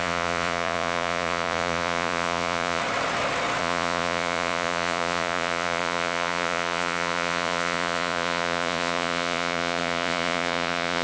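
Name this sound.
tractor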